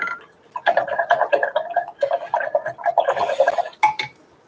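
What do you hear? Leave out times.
Paintbrush being washed in a rinse jar.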